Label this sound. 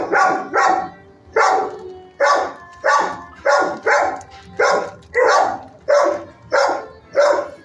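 dog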